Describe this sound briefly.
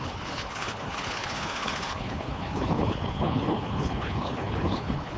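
Outdoor training-pitch ambience: distant, indistinct voices of players calling and talking over a steady background hiss.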